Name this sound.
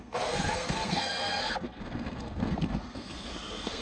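robot motor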